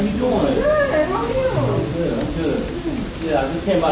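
A person's voice, unclear speech or exclamations with pitch rising and falling throughout.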